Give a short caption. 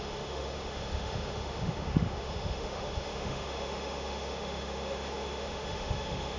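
Wind buffeting the microphone in low, uneven gusts, over a steady mechanical hum.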